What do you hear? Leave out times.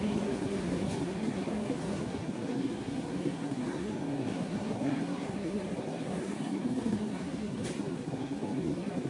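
Chapra Express passenger coaches rolling past a platform: a steady rumble of steel wheels on the rails, with occasional sharp clicks.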